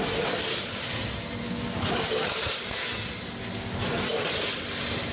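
Multihead weigher and bagging machine running on popcorn kernels: a steady machine hum with repeated short hissing rushes, as kernels stream through the weigher's feed pans and buckets.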